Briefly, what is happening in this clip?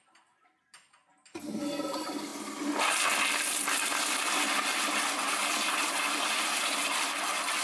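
Crane toilet flushing.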